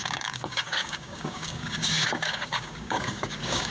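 Glossy paper pages of a printed catalogue being turned by hand: a few short, sharp rustles and flicks as pages are lifted and flipped, over a low steady hum.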